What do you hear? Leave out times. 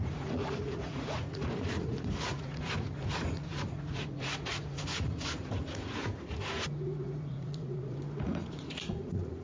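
Hand sanding.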